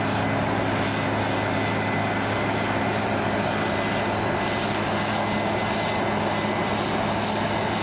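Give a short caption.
Case IH combine harvester at work cutting and threshing a cereal crop: a steady, unbroken drone of its engine and threshing machinery, with a thin high whine running over it.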